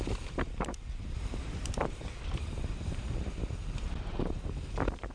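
Wind buffeting the microphone and tyres rolling over dirt on a fast mountain-bike descent, with scattered sharp clicks and knocks from the Knolly Warden carbon mountain bike rattling over the rough trail.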